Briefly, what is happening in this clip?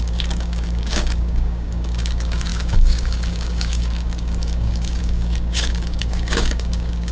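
A stack of hockey trading cards being handled and flipped through by hand: soft sliding and crinkling with a few sharp card flicks, over a steady low hum.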